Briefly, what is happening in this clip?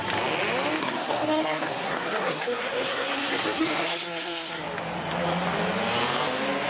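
Drift car engines revving up and down again and again during donuts, over the noise of spinning, squealing tyres.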